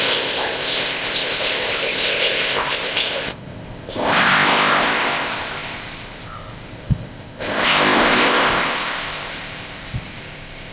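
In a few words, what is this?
sauna stones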